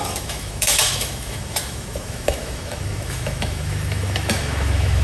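A spoon clicking and tapping against the pot and seasoning jars: a few separate sharp clicks, the loudest about a second in. A low hum builds up near the end.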